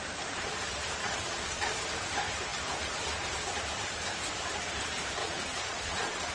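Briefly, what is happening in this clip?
Steady rain-like hiss with faint scattered ticks.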